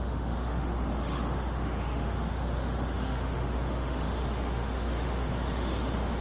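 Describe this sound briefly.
Outdoor ambience: a steady rumble and hiss.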